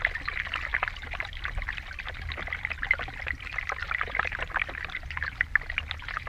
Griūtys, Lithuania, hydrophone under ice
hydrophone laying on some underwater layer of ice
1 March 2019, 15:40